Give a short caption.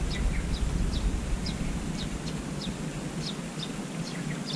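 Eurasian tree sparrows chirping, many short high chirps in quick succession over a steady low background hum.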